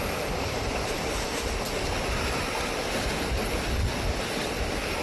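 Wind on the microphone: a steady rushing hiss with uneven low buffeting.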